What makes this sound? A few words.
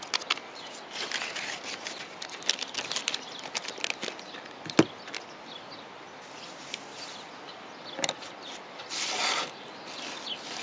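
knife chopping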